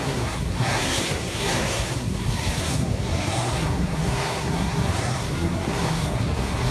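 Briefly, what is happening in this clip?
Automatic car wash rinse jets spraying water onto the car's roof and windshield, heard from inside the cabin as a steady hiss and drumming with a low rumble underneath.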